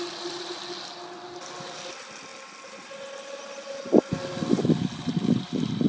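HBX Wildseeker radio-controlled speedboat's motor whining steadily and fading as the boat runs farther out across the water. From about three and a half seconds in, gusts of wind buffet the microphone and drown it out.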